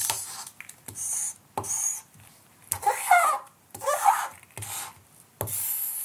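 Stick of charcoal dragged across paper in about six separate scratchy strokes. Two strokes in the middle squeak as the charcoal catches.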